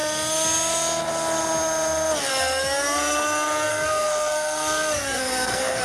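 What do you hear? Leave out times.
Align T-Rex 600N nitro RC helicopter in 3D flight: its glow engine and rotor whine steadily, the pitch rising and falling with the manoeuvres.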